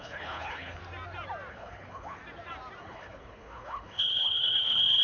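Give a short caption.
Distant shouts from players and the sideline.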